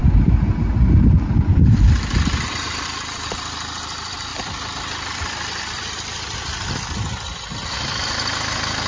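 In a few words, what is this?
diesel engine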